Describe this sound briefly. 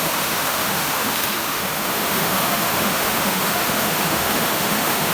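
Stream water rushing and splashing over rocks in a small cascade: a steady, even rush.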